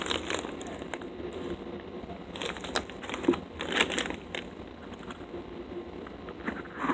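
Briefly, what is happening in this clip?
Plastic packaging crinkling and rustling in irregular bursts as small survival-kit items are handled, among them a sealed emergency-blanket packet.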